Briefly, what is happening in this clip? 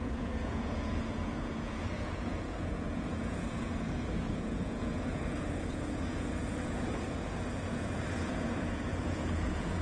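Volvo EC250DL excavator working, its diesel engine running steadily under load as the boom and bucket dig soil.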